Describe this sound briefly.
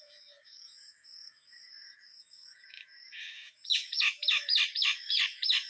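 Birds calling.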